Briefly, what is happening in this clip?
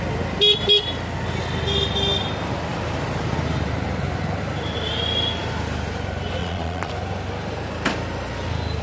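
Steady low road and engine rumble of a car moving slowly through traffic, heard from inside.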